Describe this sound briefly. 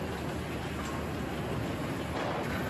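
Circular sawmill running: the headsaw blade spins with a steady high whine while the log carriage rolls along its track, with a few sharp clanks from the carriage and log-handling gear.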